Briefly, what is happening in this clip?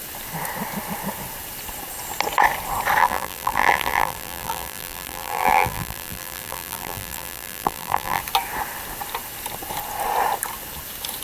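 Muffled underwater handling noise from a diver's hands and gear as he lays a guideline on a wreck: faint scrapes and rustles with a few sharp clicks.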